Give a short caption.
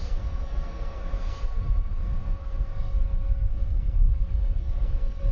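Keihan 5000 series commuter train running past at close range: a heavy low rumble of wheels and cars.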